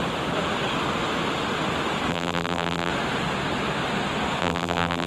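Mountain waterfall pouring among boulders: a loud, steady rush of water that does not change.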